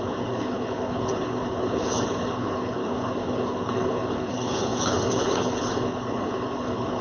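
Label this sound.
paint brush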